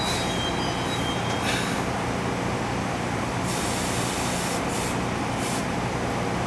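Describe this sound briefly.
GE Arrow III electric multiple-unit cars braking to a stop.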